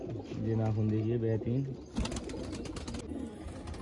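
Domestic pigeons cooing in a loft, with a low drawn-out call lasting about a second near the start and a single sharp knock about halfway through.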